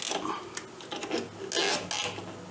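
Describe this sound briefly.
Handling noises as a rubber terminal boot is worked onto a 12-volt circuit breaker: scattered small clicks and taps.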